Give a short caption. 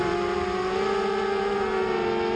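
Brushless motors and propellers of an Eachine Wizard X220 FPV racing quadcopter whining in flight.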